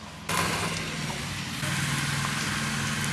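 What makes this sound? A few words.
soda fizz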